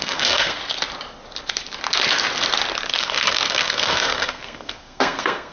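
Thin plastic packaging bag crinkling as it is handled, in two spells, followed by two light knocks about five seconds in.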